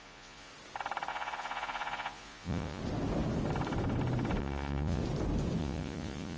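Steady rain with a clap of thunder that rumbles in about two seconds in and slowly dies away. Before it comes a rapid run of taps, about fourteen a second, lasting just over a second, with a fainter run during the thunder.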